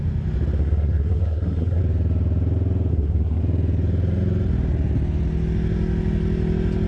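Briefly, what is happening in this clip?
Side-by-side UTV engines running steadily close by.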